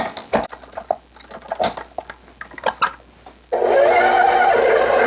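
Short clicks and knocks as the steel bowl is handled on a stand mixer. About three seconds in, the mixer's motor starts suddenly and runs steadily, kneading bread dough with the dough hook at medium-low speed.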